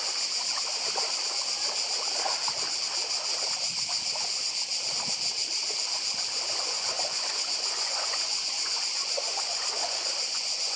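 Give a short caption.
A cicada chorus buzzes steadily and high-pitched throughout. Under it, small waves lap and trickle over shore pebbles in irregular swells.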